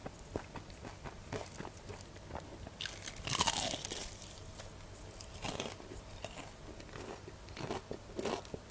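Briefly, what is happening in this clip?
Crunchy bites into a piece of BBQ Golden Olive fried chicken and close-up chewing, the fried crust crackling in many short sharp crunches.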